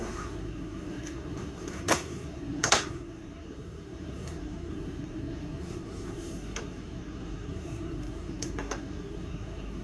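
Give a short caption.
Drafting rulers and set-square triangles being picked up and set down on a paper-covered drawing table.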